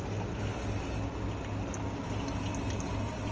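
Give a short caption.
Steady low hum and hiss.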